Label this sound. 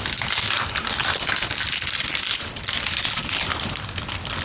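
plastic bag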